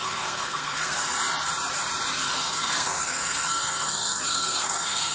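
A sawmill's vertical band saw cuts lengthwise through a hand-fed log, making a steady high-pitched hiss with a faint whine from the running blade.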